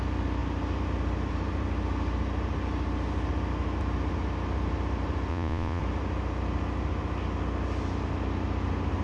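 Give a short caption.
A steady, unchanging low machine hum, like an appliance or ventilation unit running, with a couple of faint ticks.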